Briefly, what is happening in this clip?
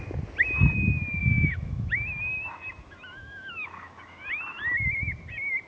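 Coyote howls and yips.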